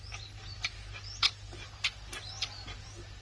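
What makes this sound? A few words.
bird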